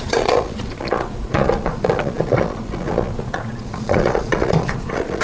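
Small screwdriver driving screws into a SATA hard drive through the side of its USB enclosure: scattered light clicks and small metal taps, some in quick pairs.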